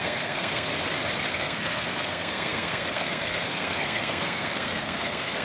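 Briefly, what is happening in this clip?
Heavy hail falling steadily on paved ground: a dense, even rush of countless small hits that keeps up without a break.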